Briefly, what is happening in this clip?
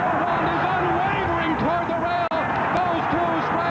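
Racetrack grandstand crowd cheering and shouting through a horse race's stretch duel: a dense, unbroken din of many voices.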